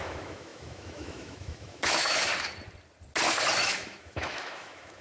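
Two gunshots from a 9mm AR-15 short-barreled rifle, a little over a second apart, each ringing off in a short echo, with a fainter crack about a second after the second shot.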